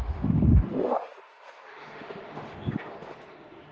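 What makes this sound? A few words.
footsteps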